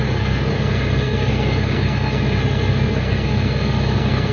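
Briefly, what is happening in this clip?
Tractor engine running steadily while pulling a New Holland round baler through the hay, the baler's machinery turning with it. Heard from inside the tractor cab.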